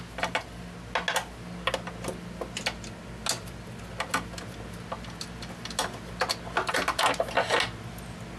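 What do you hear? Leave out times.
Scattered small metal clicks and clinks of an Allen wrench and cap screw being turned and handled at a mini lathe's rear cover, with a few louder clinks, over a faint steady low hum.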